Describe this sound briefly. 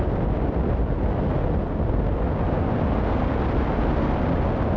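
Wind rushing over the microphone of a wing-mounted camera on a hang glider in flight.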